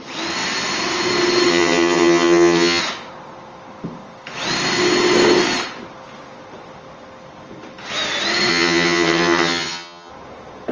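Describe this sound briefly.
Cordless drill with a long bit boring angled holes through the wooden arch strips into a wood block, in four runs of steady whine.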